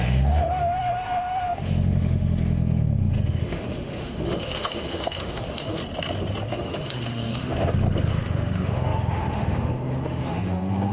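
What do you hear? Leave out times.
Nissan 240SX's turbocharged SR20DET four-cylinder engine revving up and down hard through a drift, with tyres squealing as the car slides, running with a blown turbo.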